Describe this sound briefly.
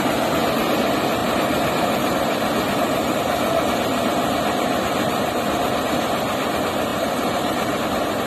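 HIND combine harvester at work in standing paddy, its engine and threshing machinery running with a steady, loud mechanical din. The din slowly fades as the machine moves away.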